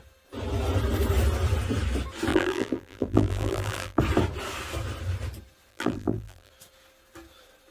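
Virutex double edge trimmer scraping along a board edge as it shaves off the overhang of iron-on veneer edging tape: several long rasping passes over about five seconds, then one short pass about six seconds in.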